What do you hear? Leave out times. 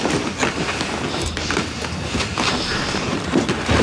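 A string of short knocks, thuds and creaks.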